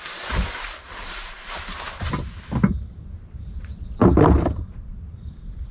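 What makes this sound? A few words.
knock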